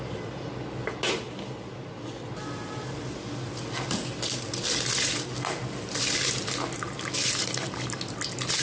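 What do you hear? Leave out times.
Wooden spoon stirring chicken in broth in an aluminium pressure cooker.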